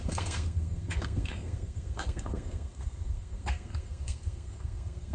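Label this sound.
room tone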